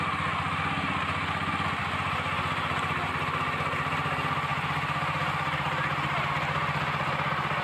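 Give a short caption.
Small engine of a walk-behind power tiller running steadily as it churns a flooded paddy field.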